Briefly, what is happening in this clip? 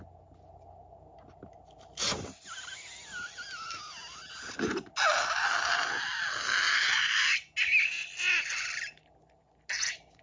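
Rubber squeaking and scraping as hands squeeze a liquid-filled balloon and empty it into a glass dish. The noise comes in separate stretches, with quieter gaps between them.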